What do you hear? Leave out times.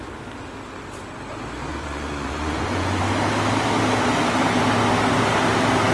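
Diesel engine of a UD Trucks Quester tractor-trailer pulling up a steep dirt grade at a steady engine speed.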